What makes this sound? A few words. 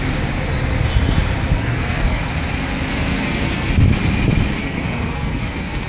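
car door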